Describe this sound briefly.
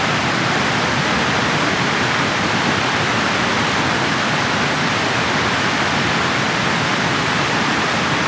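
Steady rushing of a mountain river, an even noise that holds without change.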